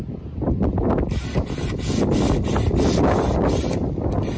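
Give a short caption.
Cordless drill boring through the sheet-metal body of a school bus, a loud rough grinding of bit on metal.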